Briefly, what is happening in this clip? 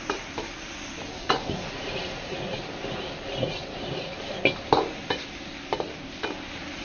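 Oil sizzling steadily in a steel wok as chicken, crushed garlic and bird's-eye chillies are stir-fried, with a metal wok spatula scraping and clacking against the pan at irregular intervals. This is the stage of sautéing the garlic until it turns fragrant.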